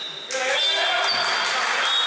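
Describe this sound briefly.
Sounds of a basketball game in a large gym: a ball bouncing on the wooden court, with players' voices calling out, echoing in the hall.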